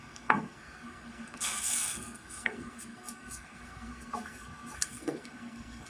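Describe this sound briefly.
A wooden stick whisk stirring thick nettle soup in a steel pot, with scattered light clicks and knocks against the pot.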